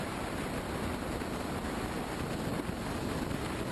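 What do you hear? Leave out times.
Ducati Multistrada ridden at road speed: steady wind rush on the onboard camera's microphone, with the motorcycle's engine running underneath.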